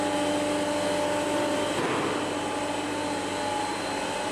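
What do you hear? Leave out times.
Machinery of a door-panel laminating line running with a steady hum and several held tones.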